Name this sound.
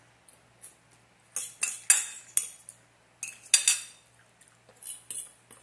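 cutlery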